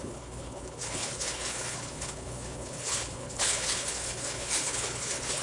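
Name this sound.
plastic bag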